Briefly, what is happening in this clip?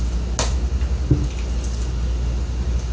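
A metal spoon clicking a few separate times against the pot and the plastic blender jar.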